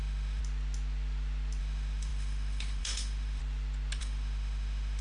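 A few scattered computer keyboard and mouse clicks, the clearest about three seconds in, over a steady low electrical hum.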